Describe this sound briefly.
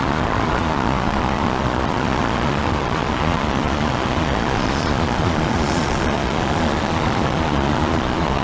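Commuter train of bilevel passenger coaches rolling past on an elevated line, a steady rumble of wheels on rail.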